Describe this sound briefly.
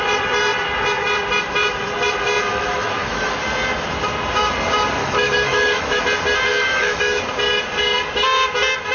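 Many car horns honking at once, long and overlapping without a break over loud street traffic, the honking of a street celebration.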